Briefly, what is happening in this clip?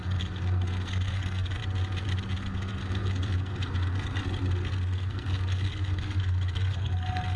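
Race car engine at hard throttle, heard from inside the cockpit.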